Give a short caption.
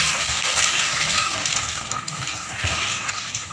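Water running and trickling steadily.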